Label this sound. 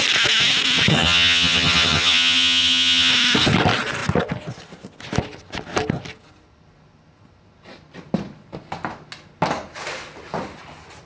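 footsteps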